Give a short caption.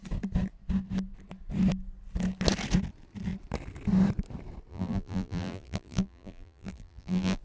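Wet grated bottle gourd and gram flour mixture being squeezed and pressed by hand in a stainless steel bowl, with hand and mixture scraping and knocking against the bowl.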